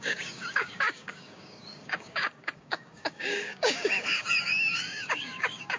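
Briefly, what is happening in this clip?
People laughing in short bursts of giggles and snickers.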